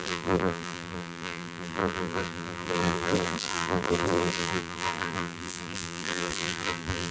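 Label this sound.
rummaging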